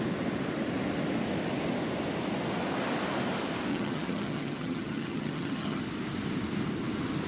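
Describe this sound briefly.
Ocean surf breaking on a sandy beach: a continuous rush of waves, swelling into louder washes of hiss several times as each wave breaks and runs up.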